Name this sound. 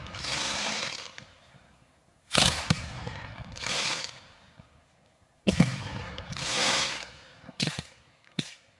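fireworks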